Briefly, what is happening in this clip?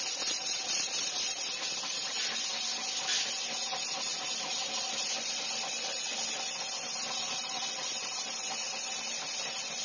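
Metal lathe running steadily, its spindle turning a cast centrifugal pump part in the chuck, with a fast, even mechanical ticking over the running noise.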